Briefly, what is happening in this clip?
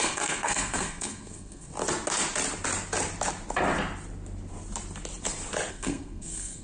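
Tarot and oracle cards being shuffled and handled by hand: bursts of quick flicking and rustling, with a few single sharper card slaps.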